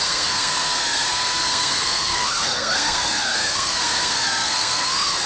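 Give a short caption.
FPV quadcopter's motors and propellers whining loudly, heard from the onboard camera.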